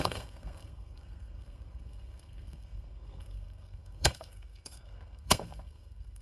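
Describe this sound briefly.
Whole roasted lamb being torn apart by hand on a wooden cutting board.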